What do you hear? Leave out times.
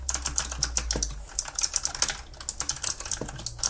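Fast typing on a Razer Huntsman opto-mechanical gaming keyboard: a rapid run of super loud key clicks.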